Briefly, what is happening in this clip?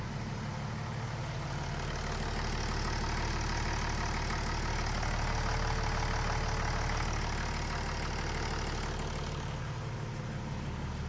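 Mercedes OM648 3.2-litre inline-six diesel, newly swapped into the car, on its first start: after a few light clicks and a short beep.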